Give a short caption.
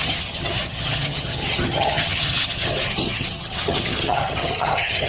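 American Pit Bull Terrier puppy scrambling and pushing a ball through dry leaves, the leaves crunching and rustling under its feet.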